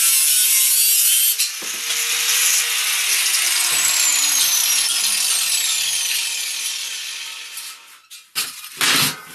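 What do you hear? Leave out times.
Electric power tool cutting into metal pipe, its motor note dipping repeatedly under load through a loud hiss.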